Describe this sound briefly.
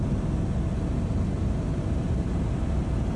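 Helicopter engine and rotor noise heard inside the cabin in flight: a loud, steady drone, strongest in the low end.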